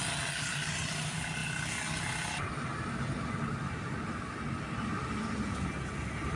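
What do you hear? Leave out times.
Road and engine noise heard from inside a moving car on a highway.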